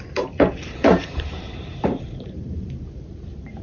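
A few light knocks from handling a silicone spatula and a plastic measuring jug, then quiet room tone as stirring of the oils begins.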